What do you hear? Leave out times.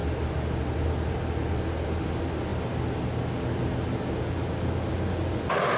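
A jet airliner's underwing turbofan running on the ground, a low rumble with a thin whine.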